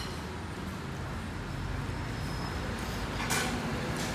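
Steady low rumble of street traffic, with brief sounds of a spoon and chopsticks working in a soup bowl, once at the start and again, louder, about three and a half seconds in.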